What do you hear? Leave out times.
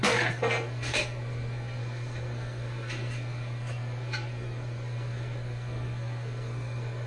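Sharp knocks and clinks of hands and parts against a porcelain toilet tank while the old flush valve is worked free.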